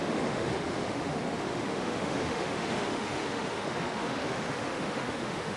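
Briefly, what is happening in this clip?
Ocean surf breaking and washing on the shore: a steady rush of waves that swells a little now and then.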